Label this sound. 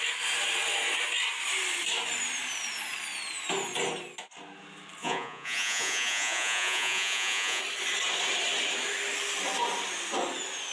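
electric drill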